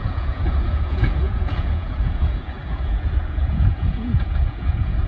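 Class 108 diesel multiple unit's diesel engines running as the train pulls away, a steady low rumble.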